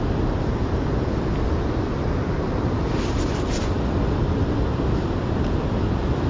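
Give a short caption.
Steady low outdoor rumble with no distinct event.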